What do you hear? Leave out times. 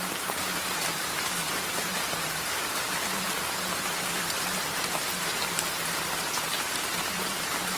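Steady rain falling, an even hiss with fine drop patter.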